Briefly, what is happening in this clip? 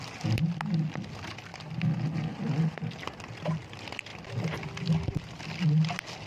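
Wind and waves around a small outrigger boat at sea: an uneven gusting rumble on the microphone with water slapping at the hull, and scattered sharp ticks throughout.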